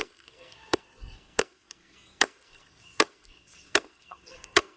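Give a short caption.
A hatchet chopping raw beef and bone on a round wooden chopping block.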